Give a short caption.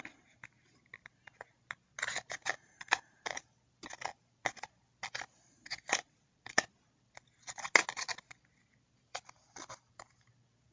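Fingers working at a metal pin, taking pieces off it: faint, irregular clicks, scrapes and scratches.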